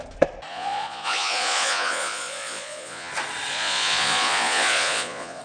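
Radio-controlled short-course truck driving on pavement, its motor whining and rising and falling in pitch as it speeds up and slows, with a hiss over it; it drops away briefly near the end.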